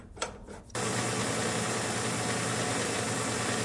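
A few faint clicks of hands tightening the collet chuck's clamping nut, then a small metal lathe starts running about a second in, a steady even hiss with a low hum while the copper tube end is faced.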